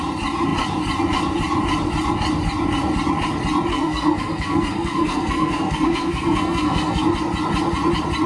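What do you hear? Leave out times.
Atlas automatic steam engine running steadily, its exhaust chuffing in a fast, even stream of beats with steam hissing out of the exhaust pipe.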